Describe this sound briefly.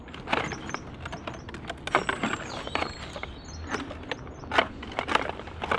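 Garden loppers cutting through branches.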